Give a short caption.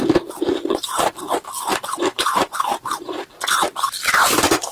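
Frosty balloon ice, a block frozen inside a balloon, being scraped and broken apart by fingers and bitten and chewed, with continual crackling crunches.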